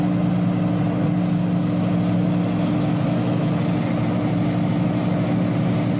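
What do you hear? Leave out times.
Diesel engine and hydraulics of a slipform curb machine running steadily while it extrudes a concrete curb.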